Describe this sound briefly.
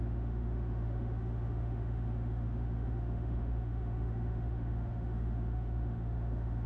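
Engine of a piece of earthmoving equipment running steadily.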